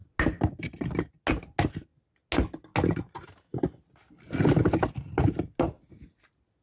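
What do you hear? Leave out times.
Fiskars X17 splitting axe splitting dry firewood on a chopping block: repeated sharp axe blows into the wood, with the wood cracking apart and split pieces knocking against each other as they are thrown aside.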